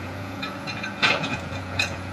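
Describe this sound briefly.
Komatsu hydraulic excavator's diesel engine running steadily, with a dozen or so sharp knocks, often in twos and threes, as its steel bucket strikes and scrapes rocky earth.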